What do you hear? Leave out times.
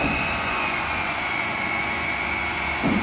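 Peterbilt 320 Curotto-Can garbage truck's engine running loud and low under load.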